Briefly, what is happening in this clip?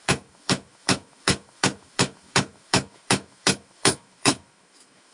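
Hammer tapping a seal driver to drive a new seal into the input shaft housing of a Massey Ferguson Multi Power transmission.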